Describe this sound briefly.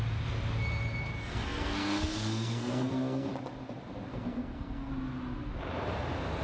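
A string of sports and tuned cars accelerating past one after another, each engine note revving up and falling away, echoing off the concrete underpass.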